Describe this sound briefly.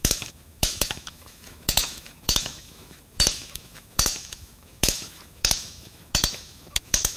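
Ratchet wrench loosening the cam cap bolts on a Ford 3.5L EcoBoost V6 cylinder head.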